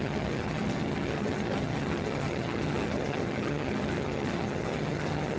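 Heavy rain falling steadily in a dense, even hiss.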